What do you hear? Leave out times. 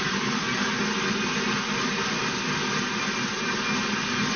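Cordless drill running steadily at speed, boring a larger bit through very hard ceramic wall tile to enlarge a hole.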